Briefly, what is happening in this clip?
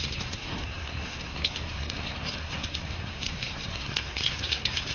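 Rain falling on a concrete sidewalk: a steady patter with many small drop ticks over a low rumble.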